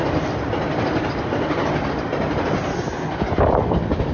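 A train passing over the nearby steel railway bridge: a steady rumble and clatter of wheels on rails. Voices come in about three and a half seconds in.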